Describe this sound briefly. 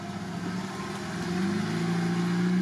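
Off-road vehicle's engine under throttle as it backs up.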